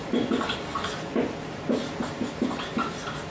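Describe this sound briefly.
Marker pen writing on a whiteboard.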